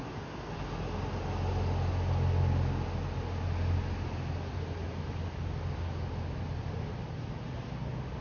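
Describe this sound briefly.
Low, steady engine rumble like a running vehicle, its pitch stepping up and down now and then.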